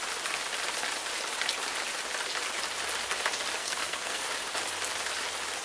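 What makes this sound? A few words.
rain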